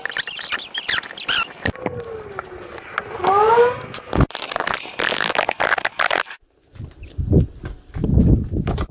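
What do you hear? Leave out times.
A string of knocks, clunks and scrapes from hand work under a Ford Transit Custom van: plastic wheel-arch liner and undertray being pulled about, and a ratchet on the underbody bolts.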